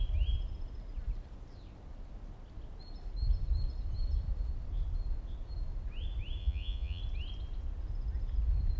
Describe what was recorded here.
Bei 20°C und Sonnenschein. 20°C (68 F) and sunshine.